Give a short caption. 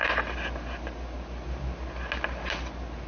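Trading cards being handled and turned over on a table: scattered light clicks and taps of card stock.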